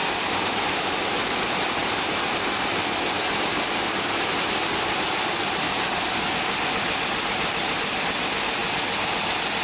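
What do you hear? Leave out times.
Picanol weaving looms running, many together: a loud, steady, dense mechanical clatter.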